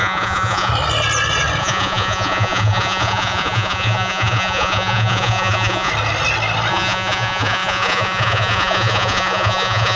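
Kubota tractor's diesel engine running steadily while working a rotary tiller: a low, even drone with a higher whine that wavers in pitch over it.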